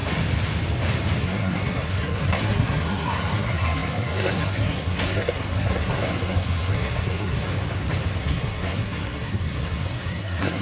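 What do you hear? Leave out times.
Unicom Tranzit freight train's loaded flat wagons rolling past: a steady rumble with wheels clicking over rail joints.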